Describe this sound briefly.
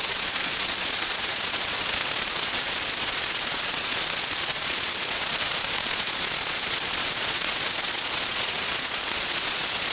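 Steady, loud static hiss, strongest in the treble and unchanging throughout, covering any other sound.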